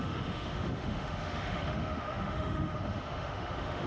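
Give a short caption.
Twin-engine jet airliner's turbofan engines at climb power after takeoff.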